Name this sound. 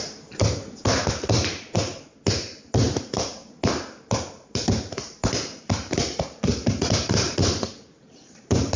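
hand tapping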